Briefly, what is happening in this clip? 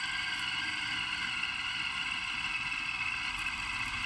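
V-twin motorcycle engine running while riding, heard from a camera mounted on the bike.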